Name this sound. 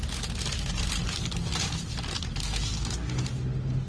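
paper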